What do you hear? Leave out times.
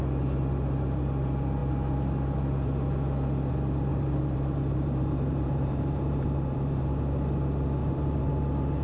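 Kenworth C509 heavy-haul truck's diesel engine running steadily under load.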